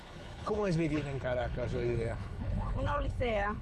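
People talking inside a city bus over the steady low sound of its running engine.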